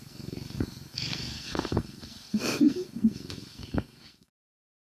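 Domestic cat purring close up, a faint low rumble with a few soft clicks; the sound cuts off to silence about four seconds in.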